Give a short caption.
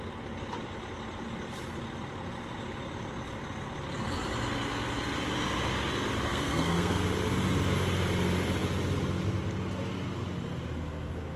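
Fire engine's diesel engine running in the station bay.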